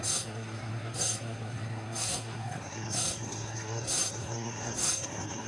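Manual chain hoist being hauled hand over hand, its chain rattling in a short burst about once a second as the heavy excavator bucket is lifted, over a steady low hum.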